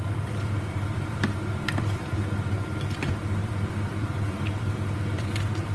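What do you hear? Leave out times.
Steady low background hum, with faint, scattered wet squelches and clicks of hands mixing chicken pieces in a marinade of soy sauce, lemon, garlic and black pepper in a plastic bowl.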